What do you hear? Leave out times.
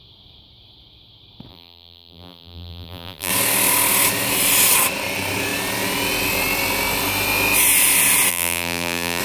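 Workzone mini bench grinder switched on and running steadily, with five short loud bursts of grinding as a small cupelled silver-gold button is pressed against the grinding wheel.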